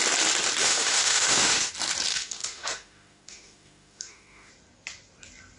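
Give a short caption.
Black costume cloak fabric rustling as it is handled and pulled on over the body.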